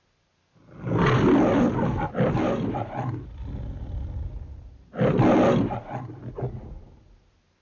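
The MGM logo lion's roar: Leo the lion roaring twice, the first roar in several pulses about a second in, the second starting about four seconds later.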